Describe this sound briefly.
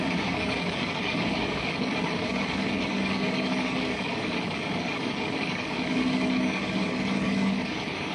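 Electric guitar sound transformed through a chain of effects pedals into a dense, noisy, machine-like drone.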